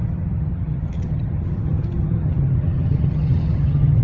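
Low, steady rumble of an idling diesel truck engine.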